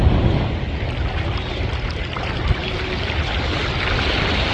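Wind buffeting the microphone over small sea waves washing around a wader's legs in the shallows, a steady rough rush with no distinct events, growing a little louder near the end.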